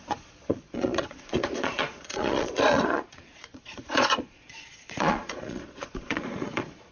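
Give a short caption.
Wooden rolling pin rolled back and forth over salt dough on a floured tabletop: repeated rubbing, scraping strokes with a few sharp knocks.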